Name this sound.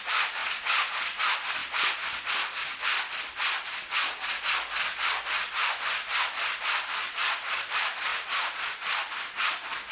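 push broom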